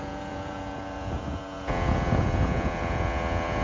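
Moped engine running at a steady speed under way. About two seconds in it gets suddenly louder, with wind buffeting the microphone.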